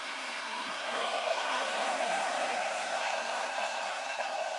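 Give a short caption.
Kettle heating water.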